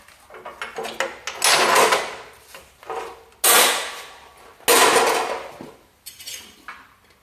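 Clunks and knocks from a metal chop saw being lifted off a workbench and a piece of steel tubing and other gear being set down. There are about four separate knocks, each ringing briefly; the loudest come about three and a half and four and a half seconds in.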